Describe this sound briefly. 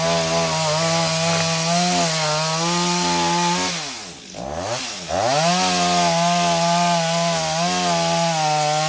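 Two-stroke petrol chainsaw running near full throttle and cutting into a tree stump, its engine pitch wavering as the chain bites into the wood.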